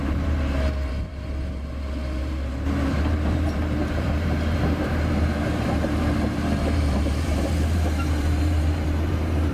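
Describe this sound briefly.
Komatsu PC130F crawler excavator travelling: its diesel engine runs steadily under the clank and squeal of the steel track links rolling over the paving.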